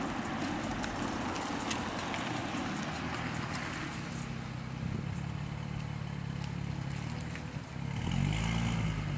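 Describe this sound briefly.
BMW F30 335i's turbocharged N55 inline-six, running a catless downpipe, resonator delete and stock muffler: the car rolls up and idles steadily.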